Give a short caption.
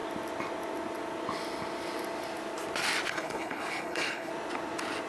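Sony VPL-EX1 LCD projector's cooling fan running with a steady hum.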